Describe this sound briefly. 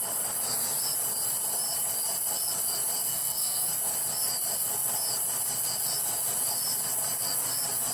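Insects singing: a loud, high-pitched, rapidly pulsing trill.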